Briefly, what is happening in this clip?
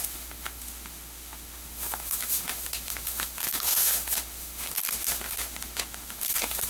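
Crinkly plastic cotton candy bag rustling and crinkling as it is handled, in short bouts with quieter pauses between.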